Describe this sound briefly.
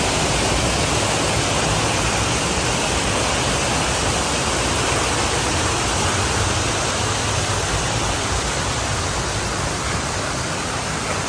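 Steady rushing of a cascading stream and its small waterfalls, whitewater pouring over rock ledges.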